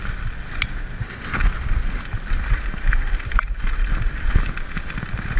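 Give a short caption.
Mountain bike rolling over a bumpy dirt singletrack.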